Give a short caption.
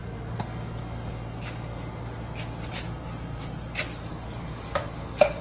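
Knife cutting and scraping kernels off fresh ears of corn into an enamel tray.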